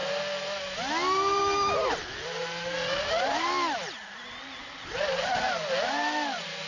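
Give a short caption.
Apex FPV quadcopter's brushless motors and propellers whining, the pitch rising and falling constantly as the throttle is worked, with several sharp climbs to a briefly held higher pitch on bursts of throttle.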